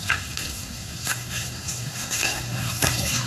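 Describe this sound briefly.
Chef's knife slicing a green chili pepper on a wooden cutting board.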